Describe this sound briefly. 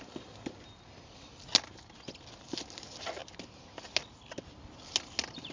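Brussels sprouts being snapped off the stalk by hand, close to the microphone.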